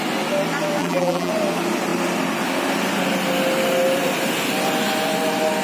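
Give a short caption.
A high-deck coach bus driving past, its engine and tyre rumble mixed with motorcycle traffic. Voices are heard over the traffic.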